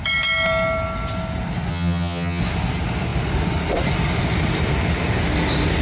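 A goods train hauled by two electric locomotives, with container wagons behind, passes close by: a steady heavy rumble of wheels on rail that grows slightly louder. A brief ringing tone starts suddenly about half a second in.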